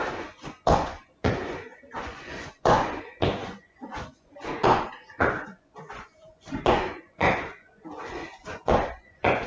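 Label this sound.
footsteps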